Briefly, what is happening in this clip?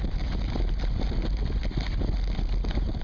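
Mountain bike riding over a rough woodland dirt trail, picked up by a camera mounted on the bike's seatpost: a steady low rumble from the tyres and wind with constant rattling and knocking as the bike jolts over the ground.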